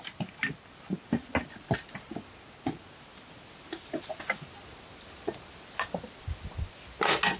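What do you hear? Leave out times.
Scattered light knocks, taps and scrapes of wooden tools and bamboo being handled.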